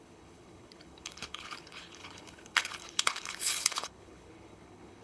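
Stiff plastic blister packaging crinkling and crackling as it is handled, with sharp clicks: a short bout about a second in, then a louder one from about three seconds to four.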